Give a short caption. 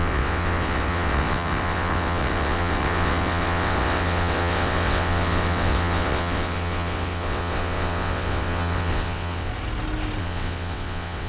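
Heavy trucks rolling slowly past one after another.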